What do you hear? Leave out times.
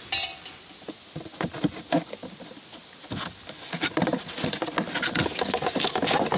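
Cardboard packaging rustling and scraping while stainless steel stove pipe sections are handled and taken out of their boxes, with many sharp metallic taps and clinks of the pipes.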